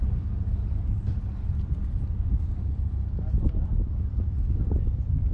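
Steady low drone of a passenger ferry's engine, with wind noise on the microphone.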